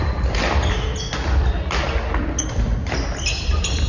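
Badminton rally: rackets hitting a shuttlecock in a quick, uneven series of sharp pops that ring in a large gym hall, with short high sneaker squeaks on the wooden floor near the end.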